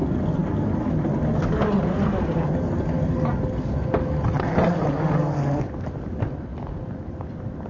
next day, coming back home, again with the trolley on the sliding carpets, same place, opposite direction (this time with the mic closer to the wheels)
Zaventem, Belgium, October 2012